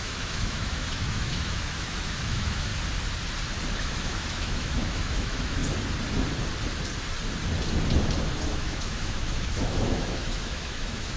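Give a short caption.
Steady rain with low rolls of thunder under it.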